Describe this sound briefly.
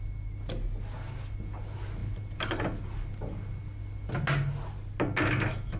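A series of clicks and knocks as the workpiece is handled and reset.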